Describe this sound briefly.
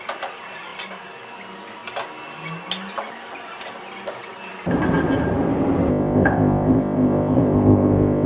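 Scattered light clicks and knocks of a metal hand tool and glazing profiles being handled.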